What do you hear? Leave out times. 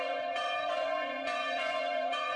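Full peal of chapel bells swinging and ringing together, the strikes overlapping into a dense clangour.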